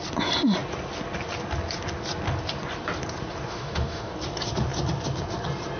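Hands pressing and patting soft layered dough flat in a glass baking dish, giving faint soft pats and dull thuds. About half a second in comes one short, louder sound whose pitch falls.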